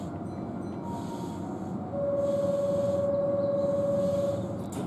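A steady, single-pitched warning tone sounds for about two and a half seconds from about two seconds in, the signal for a train departing as its doors close. A short click follows just after it, over a faint hiss that pulses about every second and a half.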